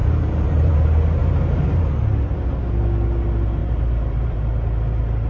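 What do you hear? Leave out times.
Scania OmniDekka double-decker bus under way, heard from inside on the upper deck: diesel engine and road rumble.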